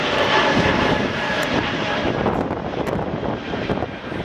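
Airliner's engines passing close by: a loud, dense rushing noise with a faint steady high whine, the upper part easing off about halfway through.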